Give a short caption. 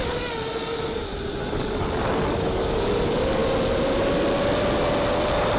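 Brushless motors and propellers of an FPV racing quadcopter whining in flight.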